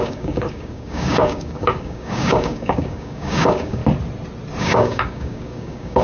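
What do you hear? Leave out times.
Cleaver slicing a peeled green gourd on a wooden cutting board.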